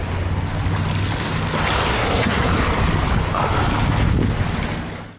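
Sea waves washing against a rock breakwater, with wind on the microphone. The sound fades and cuts out suddenly near the end.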